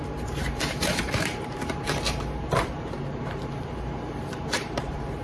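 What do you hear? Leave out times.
Tarot cards being handled and shuffled, giving about ten light, irregular snapping clicks.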